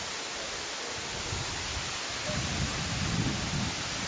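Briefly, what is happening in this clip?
Steady rushing of a waterfall cascading over rock, with irregular low rumbles on the microphone.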